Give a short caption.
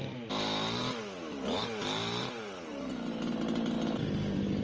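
Chainsaw cutting tree branches, its engine revving up and dropping back again and again.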